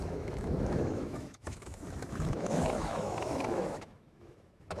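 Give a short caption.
Skateboard wheels rolling over rough street pavement, with the clack and slap of the board during flip tricks and landings.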